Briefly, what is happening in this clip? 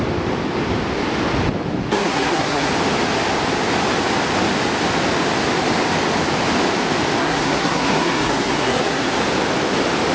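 The Yangtze River in flood, its muddy white water churning through narrow rapids: a loud, steady rush.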